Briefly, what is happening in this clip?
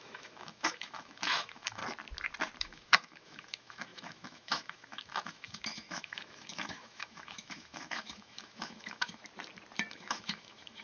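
Yellow Labrador Retriever puppies lapping and slurping milk from a metal saucer dish.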